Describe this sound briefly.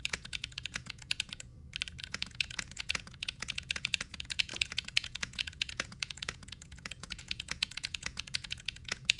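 Fast typing on a 60% custom mechanical keyboard in an acrylic case.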